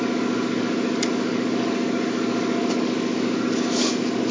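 A steady mechanical hum, with a couple of faint clicks and a brief scratchy sound about four seconds in.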